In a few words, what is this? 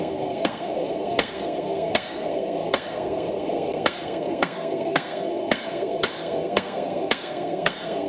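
hammer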